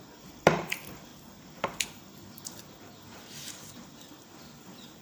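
Close-up eating sounds of someone chewing soft banana cake: a few sharp wet mouth clicks and smacks, the loudest a little under half a second in and two smaller ones around one and a half seconds in, then quiet chewing.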